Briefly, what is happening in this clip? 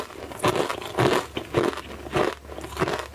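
Hard ice cubes with frozen pomegranate seeds being bitten and chewed.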